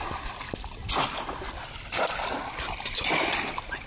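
Bamboo cone fish trap slapped down into river water again and again, splashing four times about once a second.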